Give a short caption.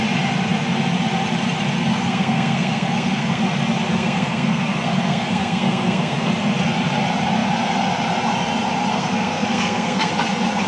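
A steady low rumbling noise.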